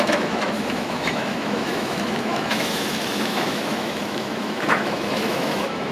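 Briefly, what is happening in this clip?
Busy restaurant kitchen: a steady rushing background with scattered clinks and clatters of dishes and utensils.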